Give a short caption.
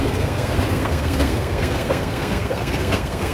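Loaded grain hopper cars of a metre-gauge freight train rolling past, a steady rumble of wheels on rail with scattered clicks.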